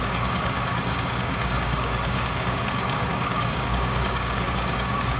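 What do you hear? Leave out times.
Atlas metal lathe running steadily while a boring bar with a carbide chip-breaker insert takes a deep boring cut in cold-rolled steel hex stock: an even mechanical hum with a steady tone above it, unchanging throughout.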